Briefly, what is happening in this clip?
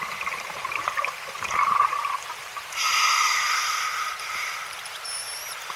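Scuba diver breathing through a regulator, faint: exhaled bubbles gurgling and crackling.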